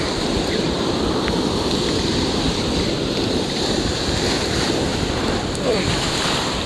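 Surf breaking and washing over rocks, with wind buffeting the microphone.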